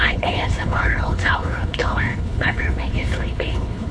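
A woman whispering in short phrases with brief pauses.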